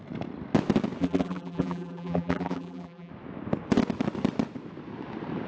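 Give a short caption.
A Dominator 90-shot W-shape fireworks cake firing.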